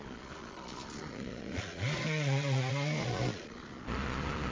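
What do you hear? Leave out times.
A gas chainsaw cuts through a log in two short bursts, its engine pitch wavering as it bogs in the cut. Between and after the bursts an engine runs steadily.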